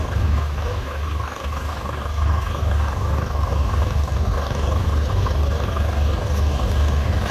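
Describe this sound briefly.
Antique tractor engine running slowly with a strong, low note.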